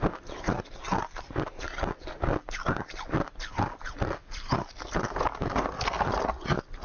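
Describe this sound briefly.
A person biting and chewing white shaved ice: a dense, continuous run of rapid crunches.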